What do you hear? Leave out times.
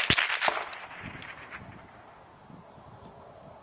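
Rifle shots from an SKS and an AR-15 fired from a truck bed, each sharp crack trailed by a rolling echo. The shots come in three clusters.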